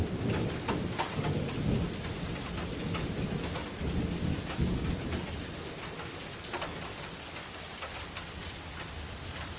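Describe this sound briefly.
Steady rain with rolling thunder.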